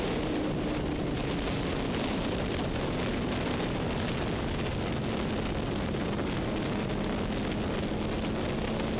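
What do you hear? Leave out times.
Motorcycle engine running at track speed under heavy wind noise on a helmet-mounted microphone.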